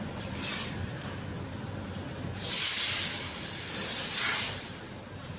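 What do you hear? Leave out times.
Compressed air hissing in short, sharp releases at irregular intervals, about a dozen.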